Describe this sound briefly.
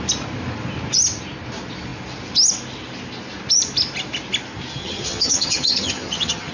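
A caged sunbird singing.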